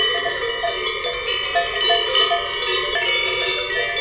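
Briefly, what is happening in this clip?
Cowbells on grazing cattle clanking continuously, many bells of different pitches ringing over one another in an irregular jangle.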